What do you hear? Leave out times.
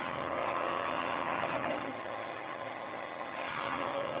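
Ingco electric motor with a sanding disc on its shaft, running with a steady hum.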